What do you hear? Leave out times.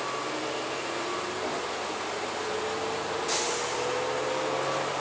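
Inside a moving city bus: engine and drivetrain running over steady road noise.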